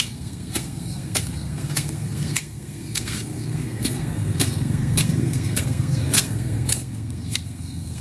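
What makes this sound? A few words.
grass cutting tool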